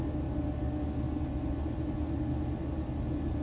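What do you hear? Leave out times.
Steady cabin noise inside a Boeing 737-900 in flight: a low rumble from its CFM56-7B turbofan engines and the rushing air, with a few faint steady hum tones on top.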